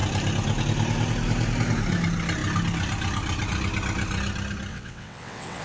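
Tractor engine running with a fast, even throb, its pitch stepping up a little about one and a half seconds in. About five seconds in it gives way to a second, noisier engine sound that swells up.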